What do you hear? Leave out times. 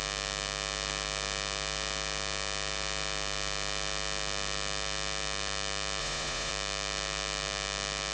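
Steady electrical hum and buzz with many evenly spaced overtones, unchanging throughout. It is interference noise on the recording, which the uploader puts down to the inverter powering the lights.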